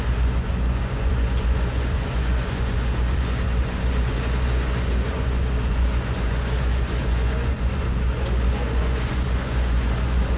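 Sportfishing boat's engine running steadily underway: a low, even drone with the rush of the wake and wind over it.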